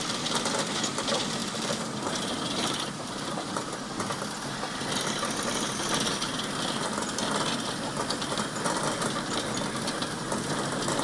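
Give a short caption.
Steady road traffic noise, with vehicle engines and tyres running close by.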